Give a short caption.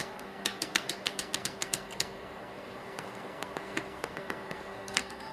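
Laptop keyboard keys being tapped by a toddler's fingers.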